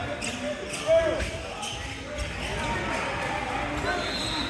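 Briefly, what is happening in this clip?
A basketball bouncing on a hardwood gym floor a few times, over the echoing chatter of spectators in a large gym.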